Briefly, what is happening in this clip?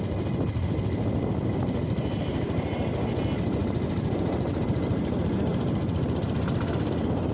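Steady low rumble of a motorcycle on the move, its engine mixed with wind buffeting the microphone.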